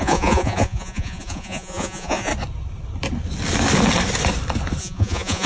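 Cardboard shipping box being opened by hand. A few sharp cardboard clicks and knocks come in the first second, then a rustling scrape about three seconds in as the flaps are folded back.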